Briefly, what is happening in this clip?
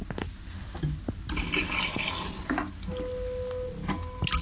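TOTO Washlet PM bidet nozzle extended and spraying water into the toilet bowl: a hissing spray with a steady whine. After a short pause, water starts running from under the seat into the bowl.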